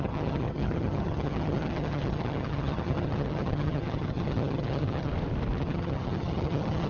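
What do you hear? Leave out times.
Twin-engine ProKart racing kart at speed, heard from an onboard action camera: a loud, steady engine note that rises and falls with the throttle, mixed with wind buffeting the microphone.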